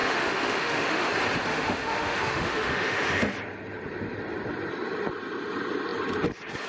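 Heavy rain falling as a steady dense hiss; a little before halfway the hiss abruptly loses its highest part and carries on duller.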